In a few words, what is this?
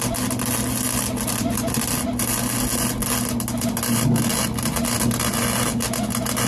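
welder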